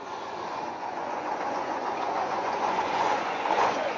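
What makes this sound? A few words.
truck engine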